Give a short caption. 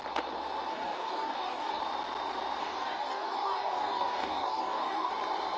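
Land Rover Defender 90 TD5's five-cylinder turbodiesel and road noise heard inside the cab while driving at a steady pace.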